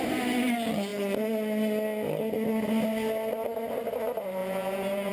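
Hillclimb race car's engine at high revs as it comes up to a corner and passes, its note stepping in pitch a few times.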